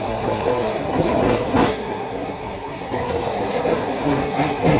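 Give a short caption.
Running noise of an ET2M electric multiple unit at speed, heard from inside the passenger car: a steady rumble and hum.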